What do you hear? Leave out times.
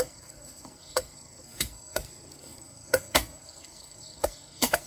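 A blade chopping into bamboo shoots: about ten sharp chops at an uneven pace, some in quick pairs. A steady high-pitched insect drone runs underneath.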